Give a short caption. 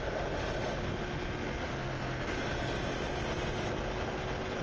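2016 Yamaha YZF-R1M's crossplane inline-four running steadily at cruising revs under the rider, with wind and road noise.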